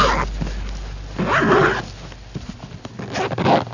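A suitcase zipper being pulled open in several short strokes: one at the start, one about one and a half seconds in, and a weaker one near the end.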